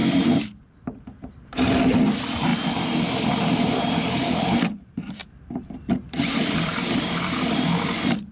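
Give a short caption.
Hand-held power drill boring into a sailboat's fiberglass cockpit side.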